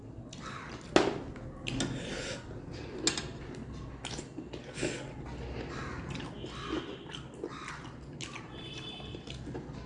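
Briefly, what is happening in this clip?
Close-miked eating sounds: a person chewing and sucking meat off a curried mutton bone, with scattered wet lip smacks and clicks.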